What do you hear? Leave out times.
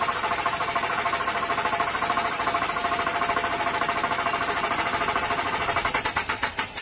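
Pneumatic brake drum puller hammering rapidly and steadily on a rusted truck brake drum, driving the drum off its hub.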